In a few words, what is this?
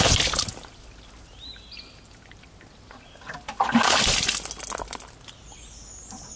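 noise burst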